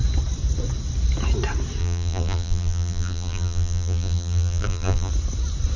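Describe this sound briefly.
Crickets chirping steadily, with a low rumble underneath and a few faint clicks.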